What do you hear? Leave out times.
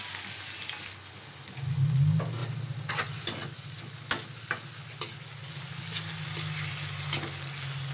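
Chicken sizzling as it fries in oil with garlic and onion in a wok, with frequent sharp clicks and scrapes of a metal spoon stirring against the pan.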